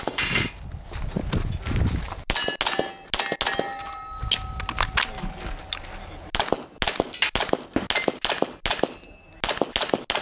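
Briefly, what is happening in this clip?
Semi-automatic pistol firing quick strings of shots at steel targets, the plates clanging and ringing on hits.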